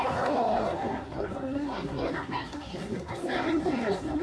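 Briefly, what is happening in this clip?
A crowd of children's and adults' voices shouting and talking over one another as kids play in a swimming pool.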